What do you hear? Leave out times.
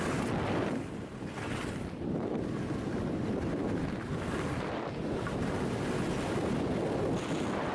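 Wind rushing over the camera microphone of a fast-moving skier, mixed with the steady hiss and scrape of skis running over packed, groomed snow, with a few brief dips in level.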